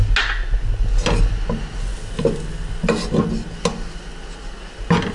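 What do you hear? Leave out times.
Wooden spoon scraping and knocking against the inside of a metal cooking pot as it pushes a pat of melting butter around, with a handful of separate sharp knocks spread through.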